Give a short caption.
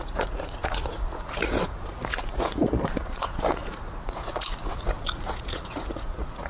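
Close-miked chewing and biting of grilled cold noodle rolls (kao leng mian), with many small wet mouth clicks and a few louder bites spread through.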